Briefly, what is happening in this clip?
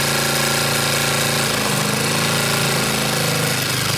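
Mamod SP5 twin-cylinder model steam engine running steadily under steam, heated by a ceramic butane burner.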